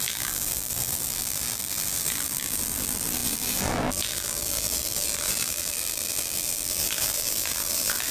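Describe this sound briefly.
Aerosol can of Rust-Oleum Painter's Touch Ultra Cover flat black spray paint. It rattles in short bursts of clicks as it is shaken.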